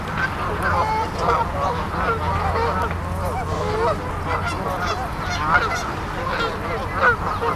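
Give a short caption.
A flock of Canada geese honking and calling, many short calls overlapping without a break.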